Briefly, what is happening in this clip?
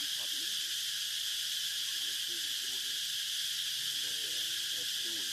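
A steady, high-pitched drone of forest insects, unbroken throughout.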